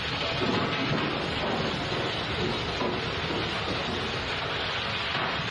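Pre-rinse spray hose hissing steadily as water is sprayed onto stainless steel pots and pans at the pot-wash station.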